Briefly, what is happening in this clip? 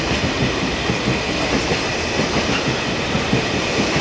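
Class 37 diesel locomotive passing close.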